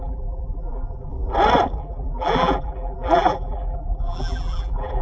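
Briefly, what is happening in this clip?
Electric motor and gearbox of a scale RC crawler truck whining in repeated throttle bursts, the pitch rising and falling, as it claws up a steep dirt bank, with tyres scraping on the dirt.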